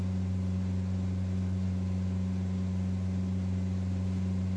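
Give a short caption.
Boat motor running steadily at constant speed, an even low drone that holds one pitch.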